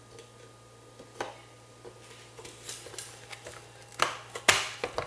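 A Corsair Vengeance DDR4 memory stick being pressed into a motherboard's RAM slot: one small click about a second in, then a quick run of sharp clicks and knocks a little after three and a half seconds in as the module seats in the slot.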